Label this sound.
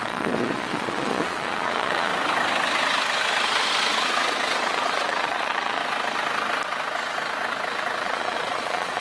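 bus engine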